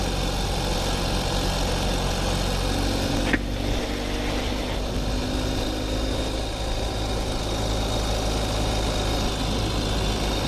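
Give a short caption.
Motorcycle engine running steadily while under way, with wind and road noise.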